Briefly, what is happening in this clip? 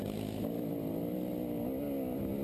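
Dirt bike engine running under load, heard from a helmet-mounted camera: a loud, steady engine note that rises and falls with the throttle.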